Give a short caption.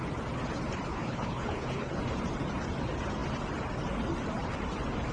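Floodwater rushing in a steady, even flow.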